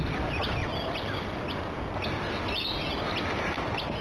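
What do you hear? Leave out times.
Birds calling: many short, sharp chirps scattered throughout, some in quick clusters, over a steady background hiss.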